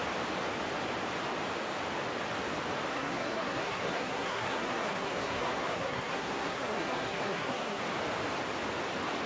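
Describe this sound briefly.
Virgin River water rushing steadily over a rocky riverbed.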